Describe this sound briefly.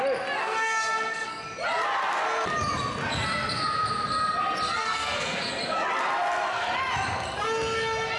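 Live basketball play in a sports hall: the ball bouncing on the court, with indistinct voices of players and spectators calling out, echoing in the hall.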